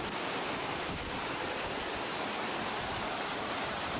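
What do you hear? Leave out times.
Whitewater rapids rushing steadily in a slalom course channel, with wind buffeting the microphone.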